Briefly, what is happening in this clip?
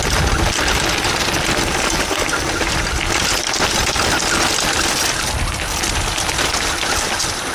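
Mountain bike rolling along a loose, stony dirt track covered in dry leaves: a continuous irregular crunching and rattling of tyres over gravel and of the bike shaking, with wind rumbling on the microphone now and then.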